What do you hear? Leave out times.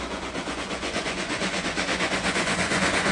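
JNR Class 8620 steam locomotive No. 58654 working hard as it approaches and passes.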